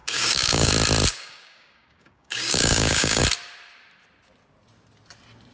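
Impact wrench driving wheel lug nuts tight, in two bursts of about a second each: one just after the start and one about two and a half seconds in.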